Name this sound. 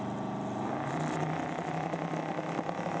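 drag car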